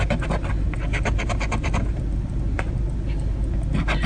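A coin scraping the coating off a scratch-off lottery ticket in quick, repeated strokes, which thin out to an odd stroke after about two seconds.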